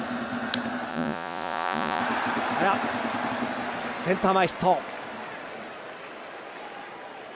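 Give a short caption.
Baseball stadium crowd noise with a steady rhythmic beat.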